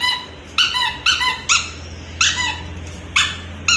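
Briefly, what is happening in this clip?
Indian spitz puppy vocalising.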